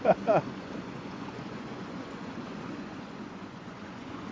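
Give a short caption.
Shallow, rocky creek rushing steadily over small rapids and ledges.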